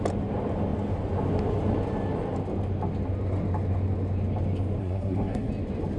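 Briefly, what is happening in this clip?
Steady drone of a passenger ferry's engines and hull under way at sea, heard inside the passenger cabin: a constant low hum over a rush of water noise.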